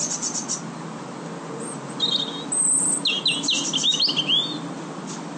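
Small songbirds singing: a short high phrase at the start, then a busier run of quick chirping notes from about two to nearly five seconds in, over a steady low background hum.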